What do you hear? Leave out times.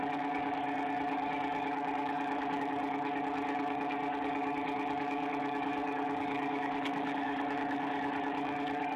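Fishing boat's engine running steadily under way: a loud, even drone with a constant pitch.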